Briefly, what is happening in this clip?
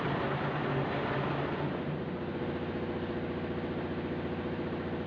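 Bowl-type food grinder running steadily while it grinds sempol dough, a loud machine drone with a few steady tones.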